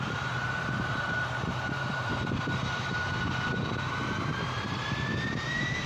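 Boeing 767-300ER jet engines at a distance, a whine that climbs in pitch, holds for a few seconds and climbs again as the engines spool up for the takeoff roll. Under it runs an uneven low rumble.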